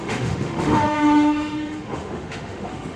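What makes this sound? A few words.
train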